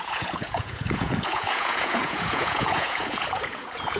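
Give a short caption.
Water splashing and trickling as live trout thrash in a crowded net pen and dip nets scoop them out, with water streaming off the mesh. Many small irregular splashes over a steady wash of water.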